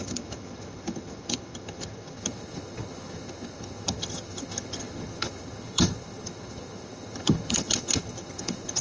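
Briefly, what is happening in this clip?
Irregular small metallic clicks and ticks of a hook pick working the pins of a Lockwood 120N brass padlock under a tension wrench.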